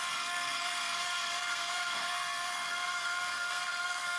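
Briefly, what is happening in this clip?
24 V DC gearmotor of a homemade mill power feed running steadily at full speed, a high whine from the motor and its gearbox as it turns the table's lead screw.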